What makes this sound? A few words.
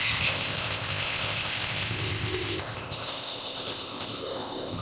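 simmering stew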